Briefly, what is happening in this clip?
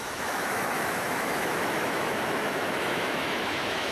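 Atlantic surf breaking and washing up a dark sand beach.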